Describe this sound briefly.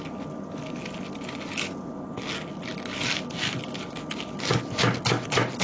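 Kitchen knife shredding cabbage on a bamboo cutting board.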